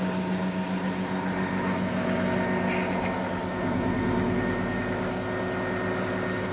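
Aerial ladder fire engine's engine running steadily with the ladder raised, driving the ladder's hydraulics; a steady, pitched drone.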